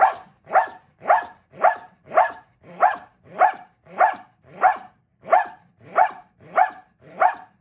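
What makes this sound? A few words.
dog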